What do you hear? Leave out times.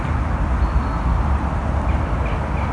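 Outdoor ambience with a steady low rumble.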